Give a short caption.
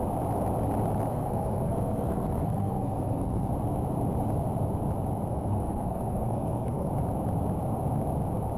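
Express train running through the Seikan Tunnel, heard inside the passenger car: a loud, steady, low rumble of wheels on rails and running gear, made heavier by the enclosing tunnel.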